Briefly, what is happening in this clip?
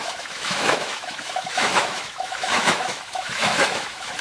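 Water being bailed out of a muddy ditch with steel bowls, a quick run of repeated splashes and sloshes from several scoopers, as the ditch is emptied to get at the murrel fish.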